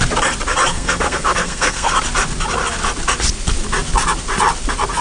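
Marker pen writing on paper: a run of short scratchy strokes as words are written out.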